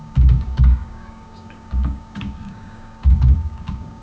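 Typing on a computer keyboard: about seven irregularly spaced keystrokes, each with a dull thud.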